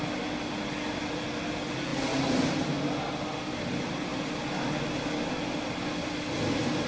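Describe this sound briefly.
Metal lathe running, spindle turning a steel rod with a trapezoidal thread, giving a steady hum with a faint high whine.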